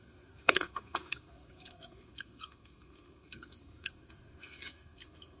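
Someone chewing crunchy fried food, a scatter of irregular crisp crunches. A steady high cricket drone runs behind.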